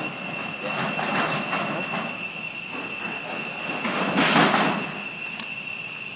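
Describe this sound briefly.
Steady chorus of insects, a constant high-pitched drone on two steady pitches.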